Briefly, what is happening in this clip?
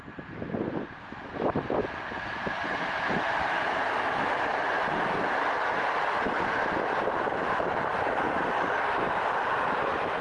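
PKP Class EP09 electric locomotive and its passenger coaches passing at speed.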